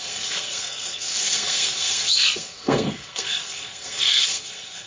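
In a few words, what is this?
bird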